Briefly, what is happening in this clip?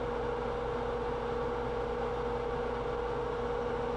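Steady electrical hum and hiss with one constant mid-pitched tone, from running bench equipment.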